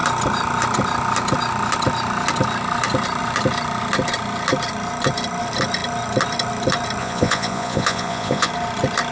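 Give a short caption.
Antique Stuart No. 9 model steam engine running on compressed air at about 10 psi.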